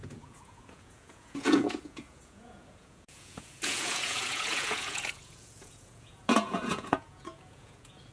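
Water poured into a metal pot over raw chicken feet: a steady splashing pour lasting about a second and a half, near the middle. It is framed by short metal clatters, one about two seconds in and another near the end as the aluminium lid is set on the pot.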